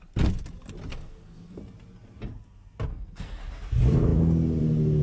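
Nissan 350Z's V6 engine starting about four seconds in and settling straight into a loud, steady idle. Before it, knocks and clicks of someone getting into the driver's seat, with one sharp thump early on.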